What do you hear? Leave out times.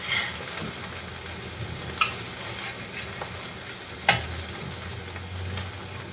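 Small omena fish sizzling in a frying pan on a gas stove as they are stirred and spread with a metal spatula.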